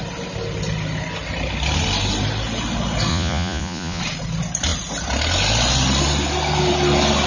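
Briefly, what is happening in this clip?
Diesel engine of a loaded six-wheel dump truck running as it drives across loose dirt.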